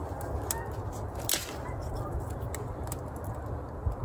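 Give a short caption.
Small campfire of dry sticks crackling faintly, with four sharp, loud pops spread irregularly through it as the wood burns.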